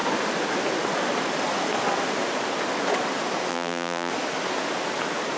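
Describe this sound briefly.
Inner-city street ambience: a steady hiss of distant traffic with faint, indistinct voices.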